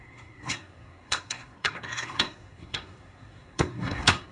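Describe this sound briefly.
A camera being handled up close: a string of sharp clicks, taps and rubs against the body and microphone.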